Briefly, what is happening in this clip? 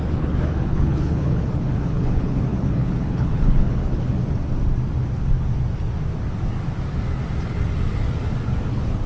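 Antique tractor engine running steadily, a low continuous drone.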